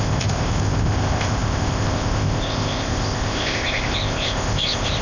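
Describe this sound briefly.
Steady low rumble and hiss of outdoor background noise.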